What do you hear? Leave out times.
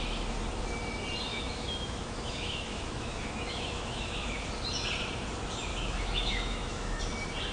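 Small birds chirping and singing outdoors: many short high calls, one after another, over a faint steady hum.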